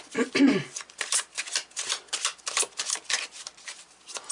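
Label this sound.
playing cards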